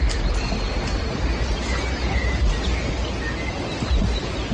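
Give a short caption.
Forest ambience: scattered short bird chirps and gliding whistles over a low, uneven rumble.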